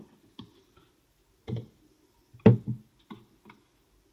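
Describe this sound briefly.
A wet rock knocking and scraping against a plastic bowl as it is handled and set down: a handful of scattered clicks and knocks.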